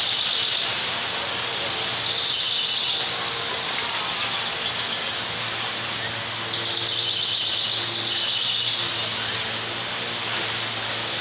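A bird singing short, buzzy, rapidly pulsed trills, each about a second long, repeated several times over steady outdoor background noise and a faint low hum.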